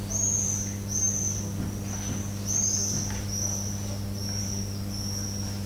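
A bird singing: a run of about eight high, thin whistled notes, each under half a second and falling slightly in pitch, repeated at an even pace, over a steady low electrical hum.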